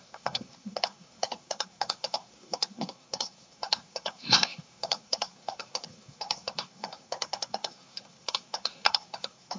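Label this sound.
computer mouse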